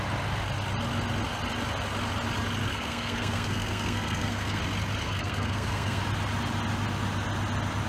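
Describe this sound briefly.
Heavy fire-apparatus diesel engines running in street traffic.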